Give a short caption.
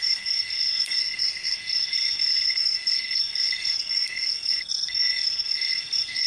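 A chorus of night insects: several steady, pulsing trills at different pitches.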